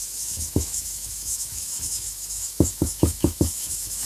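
Marker pen writing on a whiteboard: faint short strokes, with a quick run of about six strokes a little past halfway.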